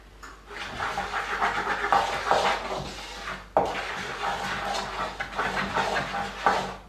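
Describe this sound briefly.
Wooden spatula stirring and scraping a frying spice paste with egg in a wok, in uneven strokes.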